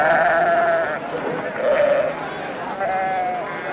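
Sheep bleating: three wavering calls, the first about a second long, then two shorter ones.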